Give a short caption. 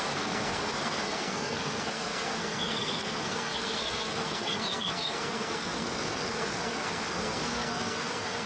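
Water rushing steadily over rocks in a waterfall cascade.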